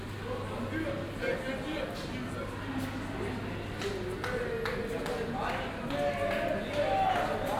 bahnhof / station alexanderplatz - saturday night ambience
bahnhof / station alexanderplatz, saturday night ambience, rude atmosphere, soccer fans shouting and singing
Berlin, Germany, 9 January 2010, 23:00